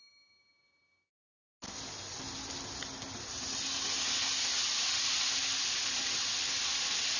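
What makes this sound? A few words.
frying food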